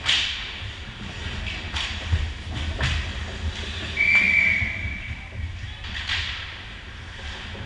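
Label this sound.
hockey skates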